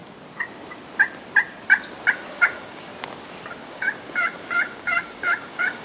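Wild turkeys yelping: a run of about six short, evenly spaced yelps, then after a pause of about a second a second run of about seven, roughly three a second.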